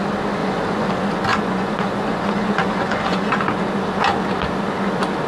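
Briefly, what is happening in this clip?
Steady hum of a switched-on inverter welding machine, broken by a few short sharp clicks.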